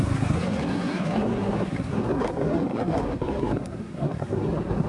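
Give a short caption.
Motorcycle engine running as it is ridden over a rough dirt track, its pitch rising and falling with the throttle.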